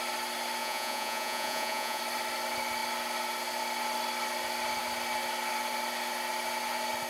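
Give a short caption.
Sherline mini lathe running with a steady motor whine while the tool takes a very light turning cut on a lubricated aluminium bar, with a hiss over the whine.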